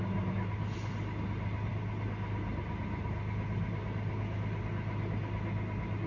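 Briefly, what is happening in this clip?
Truck engine running steadily, heard from inside the cab while driving over a potholed road.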